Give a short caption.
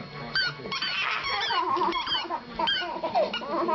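Rubber squeaky dog toy squeaking over and over in short, high, wavering squeaks as a small terrier chews it.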